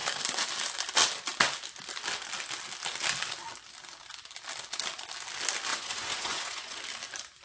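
Clear plastic bag crinkling as hands handle and work at a bagged strip of diamond-painting drill containers, with two sharp clicks a little over half a second in.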